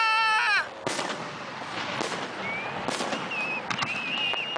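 Homemade aerial fireworks: a loud whistle of several tones together glides down and cuts off about a second in. It is followed by sharp bangs of bursting shells, a few fainter short whistles, and a rapid run of crackles near the end.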